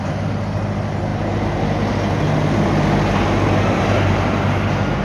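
Vehicle engine running close by in street traffic: a steady low hum that grows a little louder around the middle.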